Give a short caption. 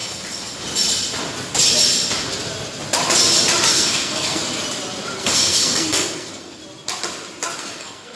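Boxing gloves landing in sparring and on heavy bags: repeated irregular thuds, with people's voices in the background.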